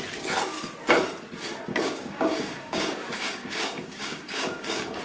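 Stirring curry leaves, dried red chillies and urad dal as they dry-roast in a kadai: the leaves rustle and a spatula scrapes the pan in repeated strokes about twice a second, one louder scrape about a second in.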